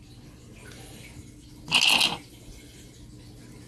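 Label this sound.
stones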